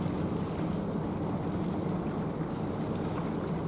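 Harbour cruise boat under way: a steady low engine hum with water and wind rushing past.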